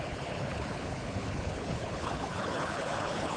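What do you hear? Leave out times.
Surf on a sandy beach: a steady wash of small waves breaking and running up the sand.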